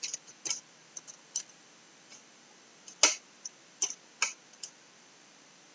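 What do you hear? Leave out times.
Computer keyboard keystrokes.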